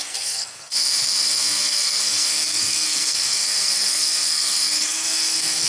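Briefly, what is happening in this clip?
Angle grinder grinding a forged steel blade: the motor's steady whine sags slightly each time the disc bites, over a harsh grinding hiss.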